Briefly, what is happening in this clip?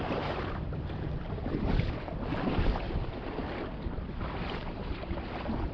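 Gusty wind buffeting the microphone in irregular surges over the steady rush of creek water.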